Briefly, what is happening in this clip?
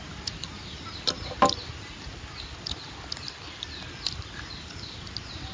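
Chickens clucking.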